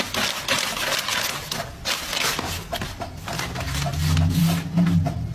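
Inkjet printer running, a dense rapid clatter of its print mechanism, with paper rustling as a cat paws at a freshly printed sheet. A low drone comes in for about a second near the end.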